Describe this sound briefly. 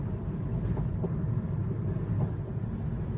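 Steady low rumble of road and engine noise inside a car cruising at freeway speed.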